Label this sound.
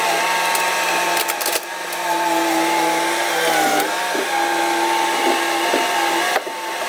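skid steer loader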